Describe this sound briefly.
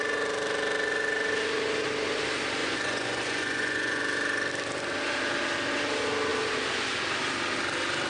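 Sunnen HBS-1300 resurfacing machine running as it cuts the deck of a Volvo 240 cylinder head flat, the table carrying the head back and forth under the cutter. A steady mechanical noise, with ringing tones that shift and come and go over it.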